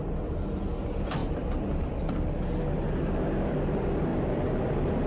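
Steady, loud low rumble of a ship under way, picking up speed after leaving port.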